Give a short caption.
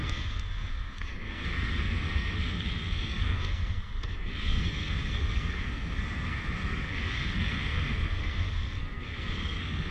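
Airflow rushing over an action camera's microphone in paraglider flight.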